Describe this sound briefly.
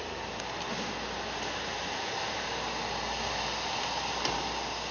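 Otis Series 5 scenic elevator car travelling down, with a steady low hum and rushing noise of the ride.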